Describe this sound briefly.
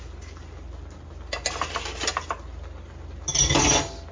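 A spoon scraping and knocking against a cast-iron skillet of instant mashed potato, in short scattered clatters.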